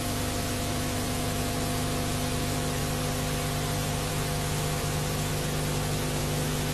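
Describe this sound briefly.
Steady hiss with a low electrical mains hum, unchanging throughout: the background noise of a silent film's video transfer, with no sound from the scene itself.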